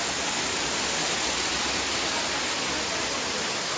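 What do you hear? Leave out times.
A waterfall's cascade rushing steadily over rocks: a constant, even rush of water.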